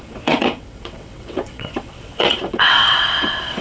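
Swallowing from a drink can, then a sharp knock about two and a half seconds in as the can is set down on the table, followed by a breathy exhale of about a second.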